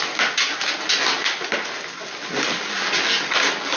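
Latex modelling balloons rubbing and squeaking against each other as they are squeezed and pushed into place in a twisted-balloon sculpture: a run of short, irregular squeaks and rubbing noises.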